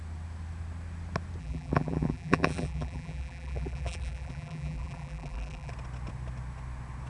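Child's quad bike engine running steadily at a distance, its low hum shifting pitch about five seconds in as the bike moves off. A few sharp clicks, the loudest sounds, come between about one and two and a half seconds in.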